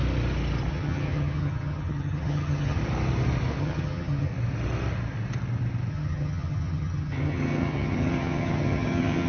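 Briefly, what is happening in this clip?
ATV engine running, its pitch shifting up and down with the throttle.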